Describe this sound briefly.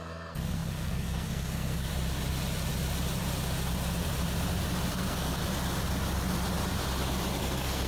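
Sherp amphibious all-terrain vehicle's diesel engine running steadily under load through swamp water and reeds.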